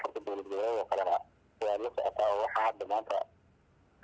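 Speech only: a man talking in Somali, with a short pause about halfway through.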